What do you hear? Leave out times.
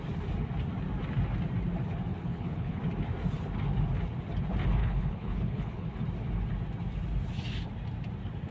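Steady low rumble of a car driving along, heard from inside the cabin: engine and road noise.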